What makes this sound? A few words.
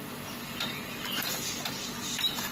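stereo buttons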